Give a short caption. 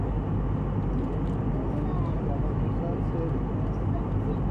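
Steady cabin noise of an Airbus A319-111 in flight: the CFM56 engines and airflow make a constant roar.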